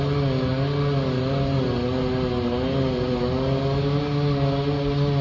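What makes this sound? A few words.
boat motor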